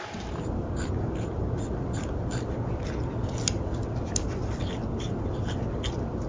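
Freshly greased hand ratchet clicking in short separate clicks, about two or three a second, as its socket is turned by hand.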